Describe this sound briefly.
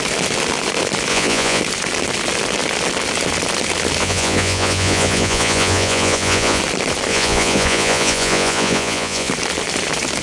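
Steady rain falling.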